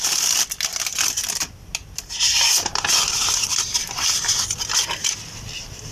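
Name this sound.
plastic packaging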